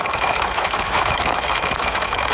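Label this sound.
RC car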